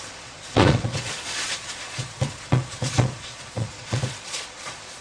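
One sharp knock about a second in, then a run of lighter, irregular knocks and taps: bars of cold-process soap and the wooden soap cutter being handled and set down on a table.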